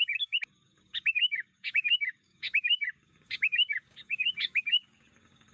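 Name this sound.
bulbul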